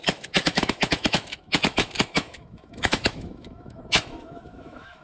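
A volley of shotgun fire from several hunters shooting at once, with shots coming fast and overlapping through the first two and a half seconds. A few more shots follow around three seconds in, and a last single shot comes a little after four seconds.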